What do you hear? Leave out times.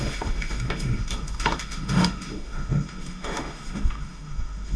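Plastic serving spoon knocking and scraping against a glass baking dish and a ceramic plate while roast pigeon and potatoes are served, in scattered short clicks.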